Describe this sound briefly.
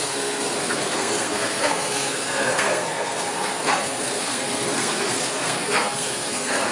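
Automatic tablet and capsule blister packaging machine running.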